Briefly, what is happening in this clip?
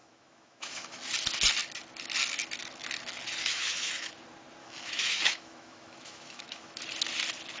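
Metal ball chain clinking and the hard plastic Secure-Ex sheath of a Cold Steel Double Agent II knife being picked up and handled.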